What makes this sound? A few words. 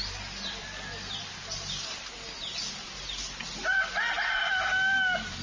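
rooster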